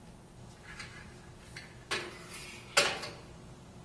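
Metallic knocks and clanks as the metal stopping fence rail of a GANNOMAT DB21 dowel boring machine is moved across and set onto the machine's other side: a couple of light ticks, then four sharp clanks, the loudest about two and a half seconds in.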